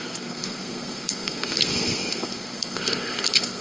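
Small hard-plastic action-figure parts clicking as a toy gun is pulled apart by hand: one sharp click just over a second in, then a few fainter clicks.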